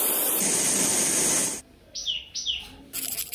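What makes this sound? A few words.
blowtorch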